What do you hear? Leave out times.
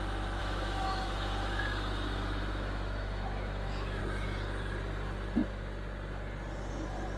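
Kioti CK4020 compact diesel tractor running steadily.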